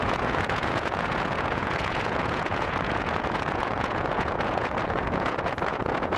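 Steady rushing wind noise from airflow over the microphone of a camera mounted on a hang glider in flight.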